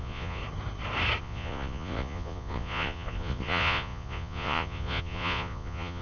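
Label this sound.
kayak paddle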